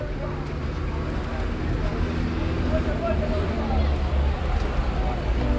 Nairobi Central, Nairobi, Kenya - Traders and Matatus...
A busy market street in the inner city; many wholesalers shops where street traders buy their goods; long lines of Matatu’s waiting and “hunting” for customers….